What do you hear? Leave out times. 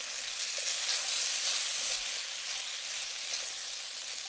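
Diced pumpkin, onion, garlic and chilli sizzling in olive oil in an enamelled pot as they slow-fry, stirred with a spatula.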